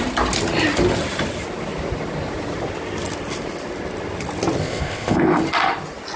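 Dried maize cobs knocking and rattling against each other and the concrete floor as they are handled and shelled by hand, with a few sharper knocks, the loudest about a second in.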